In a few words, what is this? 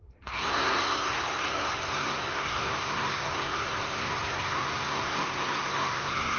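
power saw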